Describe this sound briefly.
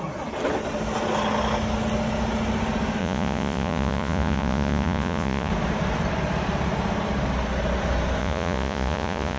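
Claas Xerion tractor's diesel engine running steadily as the tractor moves through corn stubble.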